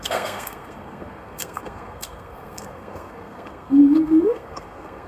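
Eating sounds: a short wet squish as food is picked up by hand near the start, then soft chewing and mouth clicks. About three and a half seconds in comes a brief closed-mouth "mmm" hum that rises in pitch at the end, the loudest sound here.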